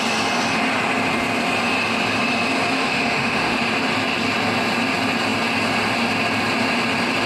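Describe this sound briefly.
CNC milling machine's end mill cutting a pocket in cast iron: a steady, dense cutting noise.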